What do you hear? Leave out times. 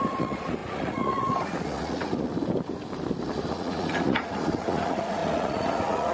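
Engine of a Wacker Neuson compact wheel loader running as it works along the snow with its front plow blade.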